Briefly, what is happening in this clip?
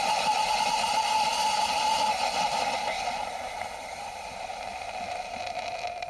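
A gummy bear burning violently in molten potassium chlorate inside a test tube.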